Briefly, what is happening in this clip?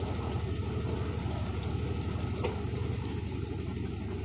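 Electrolux LT15F 15 kg top-loading washing machine spinning its basket of wet laundry.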